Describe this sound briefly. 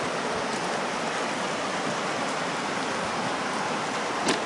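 Creek water rushing steadily over a shallow riffle, a continuous even hiss.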